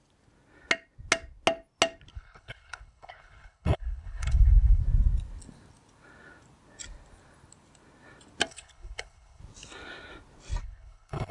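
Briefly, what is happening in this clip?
Ball-pein hammer striking a steel punch held against the rusted final drive housing of a David Brown 990 tractor, to knock a rusted-in part loose.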